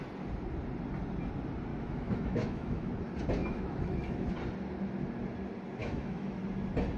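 Indian Railways LHB passenger coaches rolling past a platform as the train departs. The wheels clack sharply over rail joints in pairs about a second apart, over a steady rumble and low hum.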